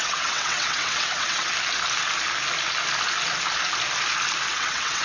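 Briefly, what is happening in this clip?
Chicken pieces sizzling steadily in hot oil in a frying pan.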